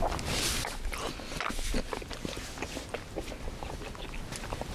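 A person eating: a short breathy sniff, then a few light knocks of a wooden spoon against a wooden plate as it is put down on a slatted wooden board, followed by faint small ticks.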